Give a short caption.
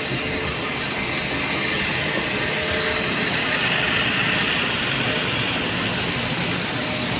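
Märklin H0 model trains running on the layout's track.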